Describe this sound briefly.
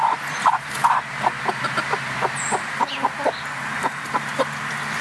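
Hens pecking grain from a metal feed pan, a quick irregular run of sharp beak taps on metal, with chickens clucking. Later a steady rushing noise that swells and eases sits under the flock.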